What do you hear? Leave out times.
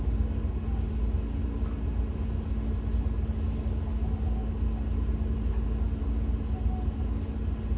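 Diesel engine of a Mercedes-Benz Citaro G C2 articulated bus, heard from inside the cabin, idling with a steady low hum while the bus stands.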